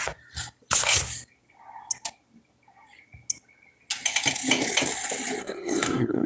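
Handling noise from a phone being moved and gripped close to its microphone. There are sharp knocks and rubs in the first second and a half, two faint ticks in the middle, then a longer stretch of rubbing and rustling for about two and a half seconds near the end.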